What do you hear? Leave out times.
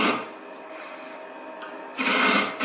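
A gouge cutting the outside of a spinning wooden pipe bowl on a wood lathe, a rough scraping in several passes.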